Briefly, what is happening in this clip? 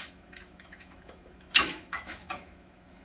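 Small clicks, taps and rattles of hands working in a refrigerator's compressor compartment, pushing a start relay onto the compressor terminals, with a few brief louder scrapes of metal parts and cords being moved. A faint steady hum runs underneath.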